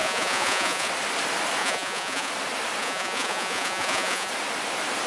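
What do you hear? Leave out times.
Heavy rain falling steadily onto open pond water.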